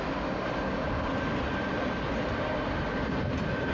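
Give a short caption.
ČD class 471 CityElefant double-deck electric unit arriving and running past, its wheels clacking over rail joints and points.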